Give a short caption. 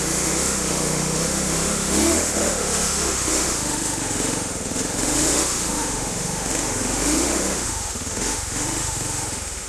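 Trial motorcycle engine revving up and down unevenly.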